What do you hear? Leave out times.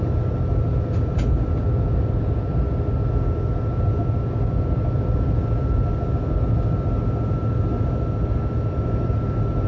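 Train running at speed heard from the locomotive cab.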